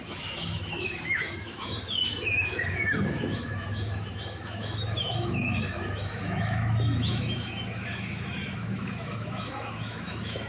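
Young kittens mewing: many short, high-pitched calls that fall in pitch, coming in quick series through the first two-thirds and again near the end.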